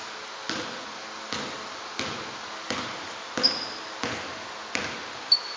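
Basketball being dribbled on a hardwood gym floor, about eight bounces at an even pace of roughly one and a half per second, each echoing in the hall. Two short, high sneaker squeaks on the wood floor, the sharper one near the end.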